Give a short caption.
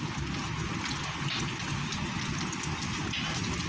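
Light rain falling on a wet pasture, a faint, even hiss, with a few short, high chirps of small birds at intervals.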